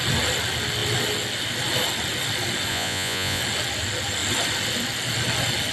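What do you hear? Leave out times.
Steady garment-factory machine noise: a low hum with an even high hiss over it.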